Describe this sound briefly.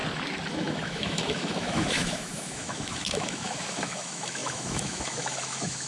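Spinning reel being cranked in a faint mechanical whir.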